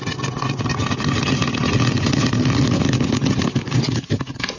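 Popcorn kernels popping rapidly in a covered frying pan, a dense stream of pops over a low rumble.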